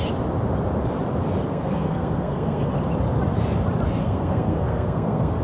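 Steady low rush of wind on the microphone, with a few faint short high-pitched calls near the start.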